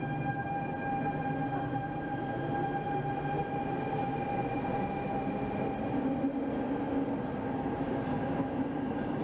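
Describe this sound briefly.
Barcelona Metro electric trains running: first the rumble of a car in motion heard from inside.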